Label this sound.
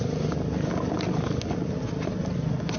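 engine, leaves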